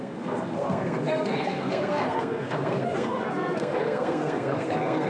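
Indistinct chatter of many people talking at once in a large hall, with no single voice standing out.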